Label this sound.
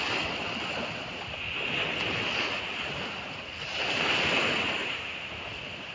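ocean waves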